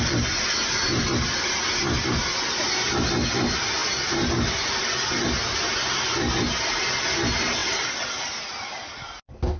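A loud power tool running hard with a harsh, steady hiss and a low pulse about once a second. It winds down near the end and stops.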